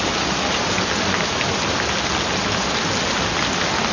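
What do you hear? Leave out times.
Gentle rain falling steadily: an even hiss of many small drops that keeps up without pause.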